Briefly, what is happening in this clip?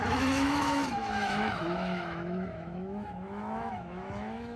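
A drift car's engine revving high, its pitch wavering up and down as the throttle is worked.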